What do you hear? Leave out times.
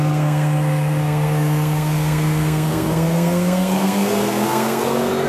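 Car engines at full throttle in a side-by-side street race, heard from inside one of the cars.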